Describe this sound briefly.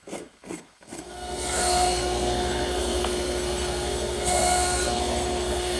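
A few quick scraping strokes of a microplane rasp on the corner of a wooden table leg.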